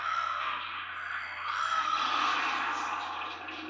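Anime soundtrack playing: a steady rushing noise with a faint tone rising and falling through it, with no voices.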